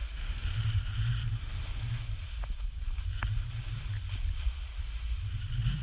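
Wind buffeting a pole-mounted GoPro's microphone during a snowboard run, with the board hissing and scraping over the snow. Two short sharp clicks come about two and a half and three and a half seconds in.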